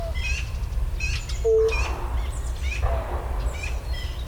Kormoranów, Siemianowice Śląskie - toads, shots, runners, drone
sitting at the edge of a shallow pond, listening to the fire-bellied toads calling, distant announcements of a short marathon, a bit later the runners passing by, a drone appears, shots all the time
(Sony PCM D50, DPA4060)